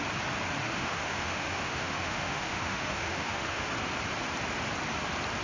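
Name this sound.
rain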